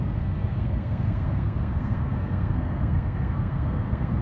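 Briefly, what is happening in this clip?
Steady airliner cabin noise from a window seat beside the wing of an Airbus A350-900: a low rumble of airflow and the Rolls-Royce Trent XWB engines during descent.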